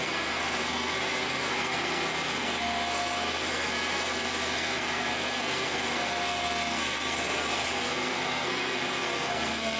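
Volvo EW160C wheeled excavator's diesel engine running steadily, with a hydraulic whine that comes and goes a few times as the outriggers and blade are lowered to level the machine.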